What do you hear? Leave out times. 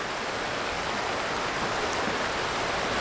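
Mountain stream tumbling over rocks in a small waterfall.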